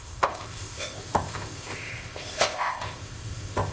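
Wooden spatula stirring and turning rice in a nonstick pot, with about five sharp scrapes and knocks against the pot over a faint sizzle from the hot pan.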